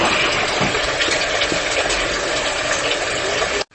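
Circulating water in a saltwater nano reef aquarium: a steady, soft hiss of moving water. It drops out abruptly near the end.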